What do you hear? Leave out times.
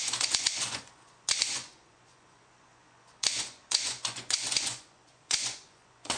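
Olivetti Studio 44 manual typewriter being typed on.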